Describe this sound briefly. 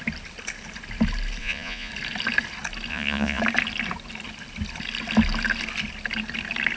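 Kayak paddling on calm water: paddle strokes splashing and dripping.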